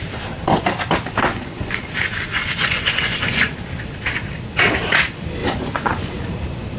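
Metal eyeglass frame set down on a wooden floor with a few light clicks, then a match struck on its box, two quick scratches close together, and lit.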